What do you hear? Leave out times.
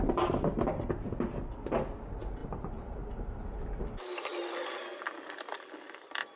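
Hands handling and fitting a plastic staircase assembly and its wires into a plywood board.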